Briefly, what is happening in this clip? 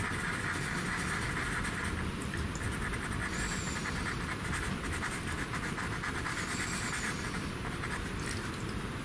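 Black pastel pencil scratching over pastel paper in quick, short strokes, faint.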